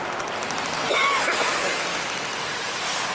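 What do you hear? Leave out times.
Passing road traffic on a busy street.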